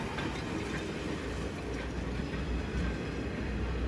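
SL Hitoyoshi train, hauled by 8620-class steam locomotive 58654 with a DE10 diesel, running through: a steady rumble with wheels clicking over the rail joints and a metallic clank-clank, which sounds like something knocking. There is no strong exhaust beat, and the watcher wonders whether the DE10 is doing the pushing while the 8620 only makes smoke.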